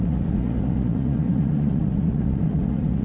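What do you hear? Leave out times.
A moving car heard from inside its cabin: a steady low rumble of road and engine noise with a constant hum.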